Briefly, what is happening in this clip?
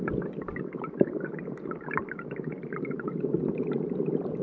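Stream water trickling and gurgling, heard underwater on a GoPro: a steady low rumble, with many small clicks and ticks scattered through it.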